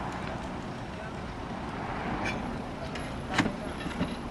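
A few short knocks of a roof ridge cap tile being set in place and bedded against the tiles beneath. The loudest comes about three and a half seconds in. Behind them is a steady outdoor noise.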